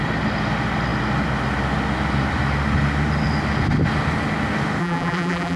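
Fendt Vario 820 tractor's diesel engine running steadily as it drives past pulling a Beco Super 1600 tipper trailer, with a short low thump about four seconds in.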